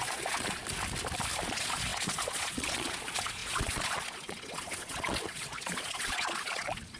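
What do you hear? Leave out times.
Lake water splashing and dripping as a landing net is dipped in to scoop a rainbow trout, with many small irregular splashes throughout.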